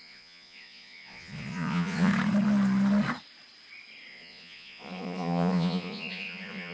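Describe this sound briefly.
A big cat roaring.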